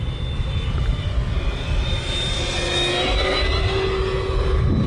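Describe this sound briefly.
E-flite Draco 2.0m RC plane's 6S electric motor and propeller whining at part throttle during a quiet flyby.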